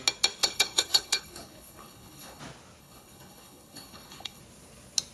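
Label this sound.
spoon and bowl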